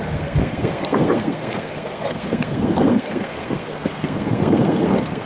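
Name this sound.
waves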